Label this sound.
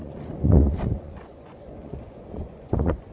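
wind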